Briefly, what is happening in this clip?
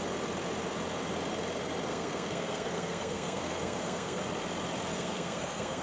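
Diesel engines of asphalt paving machines running steadily.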